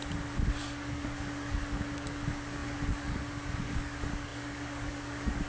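A steady low hum with a rumble underneath and soft, irregular low thumps.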